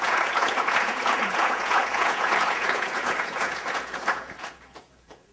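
Audience applauding, then dying away about five seconds in with a few last scattered claps.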